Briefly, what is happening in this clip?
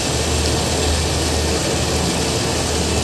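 A steady low hum, uneven at the bottom, with an even hiss over it, like a running motor or appliance.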